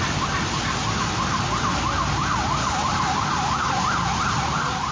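Emergency vehicle siren in a rapid yelp, its pitch sweeping up and down several times a second. Steady street noise runs underneath.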